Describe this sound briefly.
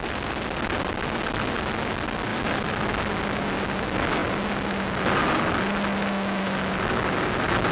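Kawasaki ZX-10R inline-four motorcycle engine in a kit car running hard on track, heard from inside the car with heavy wind noise on the microphone.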